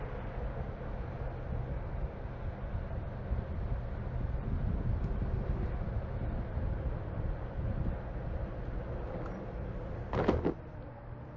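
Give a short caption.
Electric skateboard with direct-drive hub motors riding over pavement: steady wheel and road rumble with wind on the microphone, and a faint steady hum.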